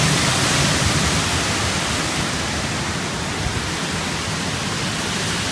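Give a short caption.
Hurricane wind and heavy rain.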